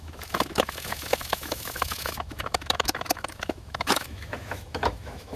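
Wrench and fitting clinking on a transmission cooler line as its loosened flare nut is worked off the radiator: a run of irregular metallic clicks and taps.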